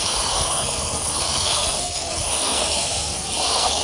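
Jet of water from a hose nozzle spraying onto a rubber entrance mat, a steady hiss, as pre-spray and ice-melt residue are flushed out of it.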